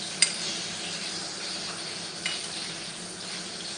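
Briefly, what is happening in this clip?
Hot cooking oil sizzling steadily in a frying pan as fried vegetable slices are lifted out with metal tongs, with a few sharp clinks of the tongs against the pan and plate.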